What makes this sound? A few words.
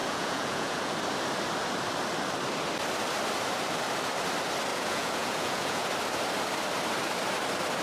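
river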